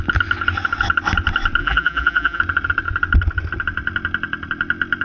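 Small engine of a motorised Stiga Snow Racer sled idling with a rapid, even putter after a carburettor clean and new fuel line. A thump about halfway through.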